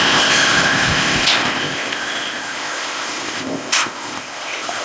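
Box truck passing on the road, its noise fading away about one and a half seconds in and leaving a steady outdoor hiss. Two sharp knocks about two and a half seconds apart.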